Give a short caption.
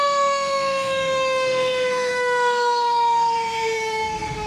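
Fire engine's mechanical siren winding down, its pitch falling slowly and steadily.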